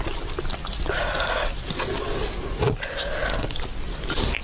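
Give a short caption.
Close-miked eating sounds: chewing and biting with wet mouth clicks, and a spoon scraping a bowl.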